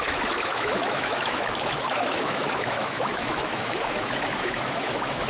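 River water running and gurgling, with many small irregular splashes and bubbling flickers.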